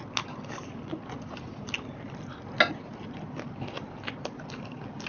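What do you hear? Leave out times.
Close-miked eating of crispy papdi chaat: crunching and chewing, with many short clicks and scrapes of spoons on metal plates.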